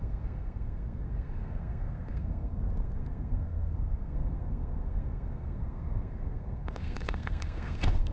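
A fishing reel being cranked on a retrieve: a quick, dense run of clicks and rasps from about six and a half seconds in, over a low, steady rumble.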